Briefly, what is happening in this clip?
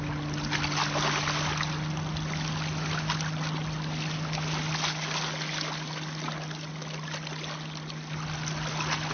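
Small river waves lapping and splashing irregularly against shoreline rocks, over a steady low hum.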